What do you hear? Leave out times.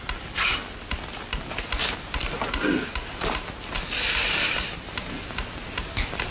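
A clock ticking steadily and faintly.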